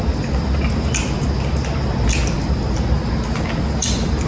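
Shellfish being handled and picked apart by hand, king crab legs and lobster shell, with a few sharp clicks of shell and wet squishing of meat and sauce, over a steady low hum.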